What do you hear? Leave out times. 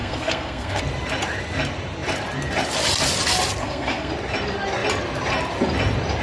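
Hand-eating noises: chewing and small clicks of fingers and rice against a stainless steel plate.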